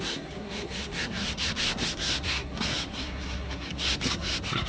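Hand sanding the rusty steel axle of a disc harrow with abrasive paper: quick back-and-forth rasping strokes, coming faster from about four seconds in.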